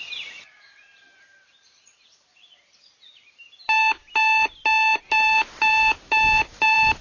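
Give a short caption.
Birds chirping quickly.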